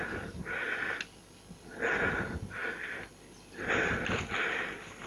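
A person breathing hard close to the microphone, in heavy puffs about every second or two.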